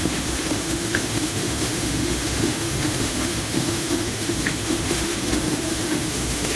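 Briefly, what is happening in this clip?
Steady rain falling on a wet, puddled walkway, drops splashing into standing water with a few faint ticks.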